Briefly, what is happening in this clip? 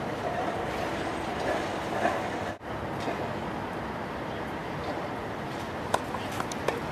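Tennis ball struck by rackets and bouncing on a hard court.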